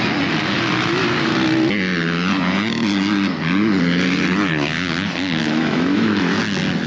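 Dirt bike running, its motor pitch rising and falling again and again with the throttle. Near the end it cuts off suddenly and a steadier hum takes over.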